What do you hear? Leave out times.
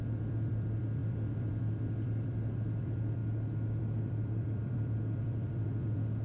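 Cabin noise inside a Boeing 777-300ER in flight, heard from a window seat beside its GE90-115B engines: a steady, unchanging low drone with a faint steady whine above it.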